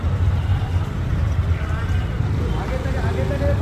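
Street traffic, a steady low rumble of engines and motorbikes on the road, with men's voices talking and calling out over it in the second half.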